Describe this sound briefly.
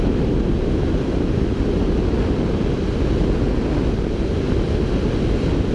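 Rushing air of wingsuit flight buffeting the camera's microphone.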